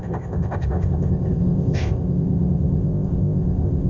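A handheld metal scratcher tool scraping the coating off a scratch-off lottery ticket, in short scratches with one sharper stroke about halfway, over a steady low hum.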